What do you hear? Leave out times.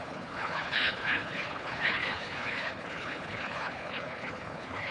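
Military macaws giving harsh, raucous squawks and chatter in irregular bunches.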